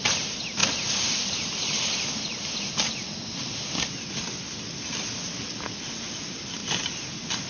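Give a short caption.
Tall grass rustling as it is gathered by hand and cut with a sickle.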